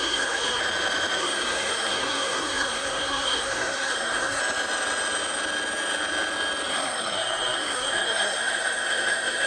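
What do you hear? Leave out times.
Military helicopter in flight, heard from inside the cabin: loud, steady engine and rotor noise with several high whining tones over a rushing noise.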